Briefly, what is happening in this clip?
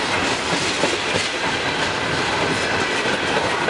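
Loaded open hopper cars of a freight train rolling past close by: a steady, loud rumble and clatter of steel wheels on the rails.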